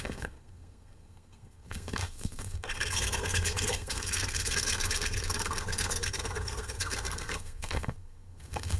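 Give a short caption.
Wooden stick scraping the scratch-off coating of a paper flyer.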